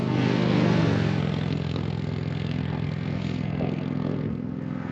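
Motorcycle passing on the highway, loudest about a second in with its pitch falling as it goes by, over the steady low running of idling motorcycle engines.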